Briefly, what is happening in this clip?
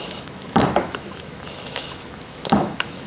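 Scissors cutting through a soft foam squishy toy: short, irregular snips and clicks of the blades, about ten in all, with quiet gaps between them.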